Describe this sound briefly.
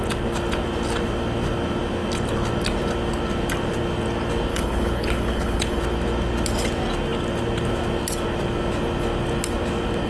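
Scattered sharp clicks of a metal spoon against a bowl and crisp bites into raw cucumber slices being eaten, over a steady low hum.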